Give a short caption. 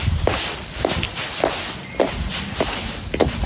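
High-heeled shoes walking on a paved path.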